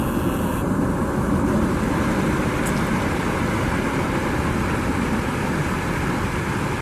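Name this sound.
river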